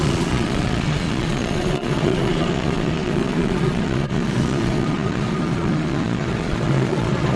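Engine of construction machinery running steadily at an even speed, with two brief dips in the sound.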